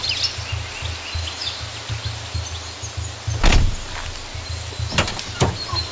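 Pickup truck's door slammed shut about three and a half seconds in, a single loud thunk, followed by two lighter clicks over a steady low rumble.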